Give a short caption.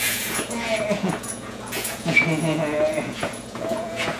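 A dog whining and whimpering in short pitched bursts during play with a toy, with several sharp clicks or taps in between.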